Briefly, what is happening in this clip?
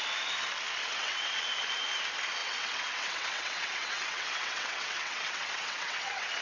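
Audience applauding steadily, with a few high whistles mixed in.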